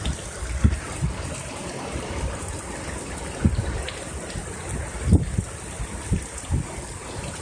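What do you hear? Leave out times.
Heavy rain pouring down in a storm, a steady hiss of rainfall and running water.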